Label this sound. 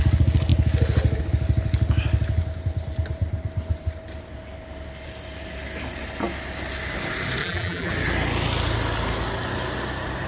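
engine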